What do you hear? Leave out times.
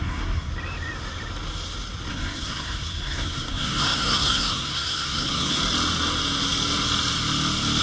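An ATV engine revving up and down as the quad ploughs through shallow floodwater.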